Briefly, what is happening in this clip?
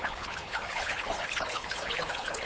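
A colony of white-eyes (pleci) calling together: an unbroken, dense chatter of many short, overlapping, falling chirps mixed with rough 'ngrik' calls.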